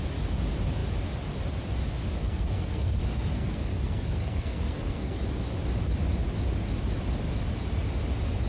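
Insects chirping in a steady high-pitched pulse, about three chirps a second, over low, even outdoor background noise.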